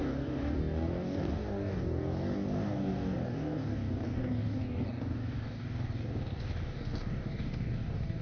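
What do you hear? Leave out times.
ATV engine running under throttle, its pitch rising and falling as it speeds up and slows down.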